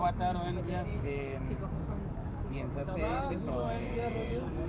Square du Vert-Galant, Paris, France - Tourists and sun
Spanish tourist are drinking beers and enjoy the sun. A tramp is dredging german girls.